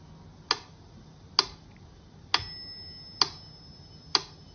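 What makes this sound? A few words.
metronome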